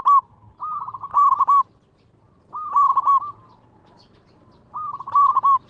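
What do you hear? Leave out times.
Local-strain zebra dove (perkutut) singing.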